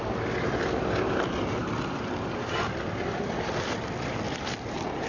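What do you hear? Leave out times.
Plastic tarp rustling and crinkling as it is handled, a run of sharp crackles over a steady rushing noise.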